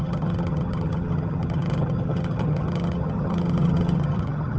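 Honda Accord Sport's 1.5-litre turbocharged four-cylinder with a catted downpipe, front pipe and resonator and muffler delete, heard from inside the closed cabin while driving in normal mode. The low exhaust note holds steady, swells a little, then drops away sharply about four seconds in.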